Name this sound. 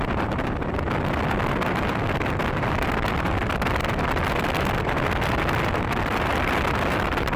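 car wind noise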